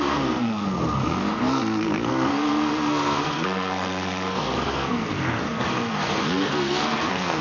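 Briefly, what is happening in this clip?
Motocross racing ATV (quad) engine ridden hard, revving up and falling back over and over.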